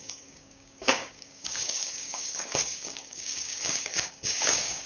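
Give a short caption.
Packaging being handled and unwrapped: irregular crinkling and rustling with scattered sharp clicks.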